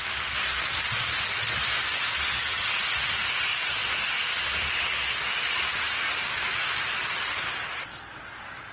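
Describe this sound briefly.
HO scale model freight train running on its track: a steady, hiss-like rolling of metal wheels on rail.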